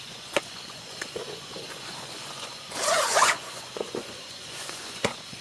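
A digging tool scraping once through soil: a single short rasp about two and a half seconds in, with a few faint ticks and knocks around it.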